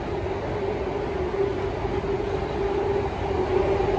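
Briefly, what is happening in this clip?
Inside a Singapore MRT Circle Line train running through a tunnel.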